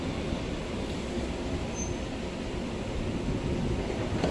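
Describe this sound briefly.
Muni light rail train coming to a stop at the platform and standing, a steady rumble and hiss.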